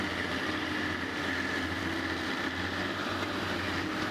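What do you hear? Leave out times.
Caterpillar 385BL ME excavator's diesel engine running steadily under work.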